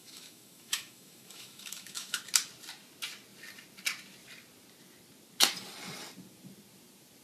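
Small clicks and scrapes of matches being handled, then a wooden match struck about five and a half seconds in, catching with a sharp scratch and a brief hissing flare.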